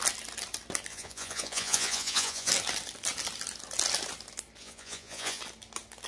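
Clear plastic packaging crinkling and rustling in irregular bursts as it is handled, the loudest right at the start.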